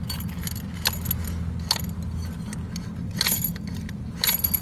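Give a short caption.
A bunch of keys jangling and clinking against a stainless steel lever trim lock as it is handled, in scattered sharp metallic clicks, over a steady low hum.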